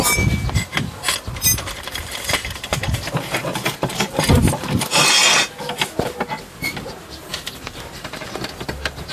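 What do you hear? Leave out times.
Socket ratchet clicking in uneven runs as wheel bolts are tightened, among knocks and clatter of hand tools.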